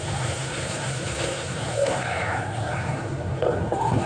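Spatula stirring chickpea curry in a non-stick pan with a faint frying sizzle, then a sharp click about three and a half seconds in as a glass lid goes onto the pan. A cat meows in the background in the second half.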